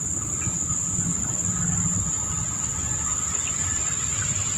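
Insects chirring steadily at one high, unbroken pitch, with a faint low rumble underneath.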